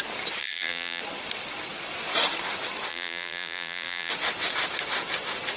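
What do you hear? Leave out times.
A small hand-held drill bit scraping and clicking in a rivet of a diecast metal model truck cab as the rivet is drilled out by hand. It starts as scattered clicks and scratches.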